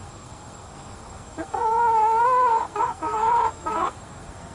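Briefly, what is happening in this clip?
Hen calling.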